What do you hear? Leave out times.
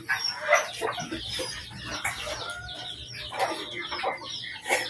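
Chickens clucking.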